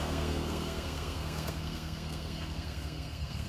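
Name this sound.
motor vehicle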